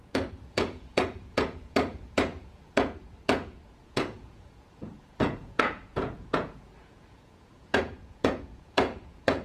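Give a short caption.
Hammer nailing wooden boards.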